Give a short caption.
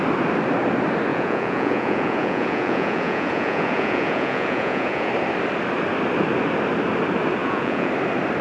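Steady rushing wash of surf, even throughout, with no distinct calls or knocks standing out.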